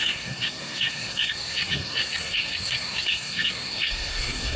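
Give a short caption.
Bush ambience.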